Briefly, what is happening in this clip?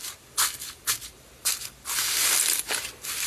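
Hands working slime. Pink pearlescent slime crackles finely as it is stretched and pulled apart.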